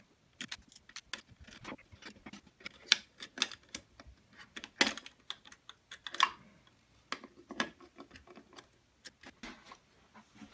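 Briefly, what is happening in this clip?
Irregular small clicks and taps as the metal standoffs and copper work coil of an induction heater board are handled and knocked against the board and its finned heatsink.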